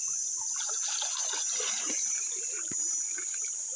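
Shallow stream water splashing, sloshing and trickling around a person wading knee-deep, in an irregular run of small splashes that is busiest in the middle, over a steady high insect buzz.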